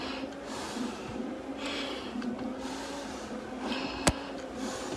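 Hard breathing through a firefighter's SCBA face mask, a hiss of air about once a second, from the exertion of climbing stairs. A single sharp tap about three and a half seconds in as a finger knocks against the phone.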